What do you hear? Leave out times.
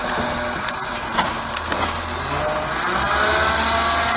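CNG-powered Autocar ACX refuse truck with a Bridgeport Ranger automated side-loader arm. The arm's hydraulics run with a steady whine and a couple of sharp knocks as the cart is dumped and lowered.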